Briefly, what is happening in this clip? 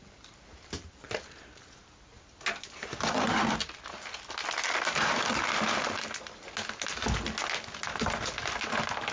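Black plastic nursery pot crackling and crinkling as it is gripped, squeezed and worked to free a stuck rootball.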